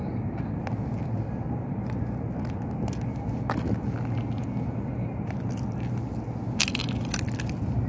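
Steady low outdoor rumble with scattered faint clicks, and a short harsh burst of sound about seven seconds in.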